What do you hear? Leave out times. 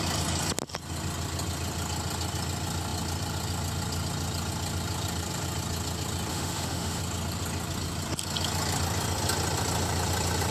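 1929 Ford Model A's four-cylinder flathead engine starting from cold.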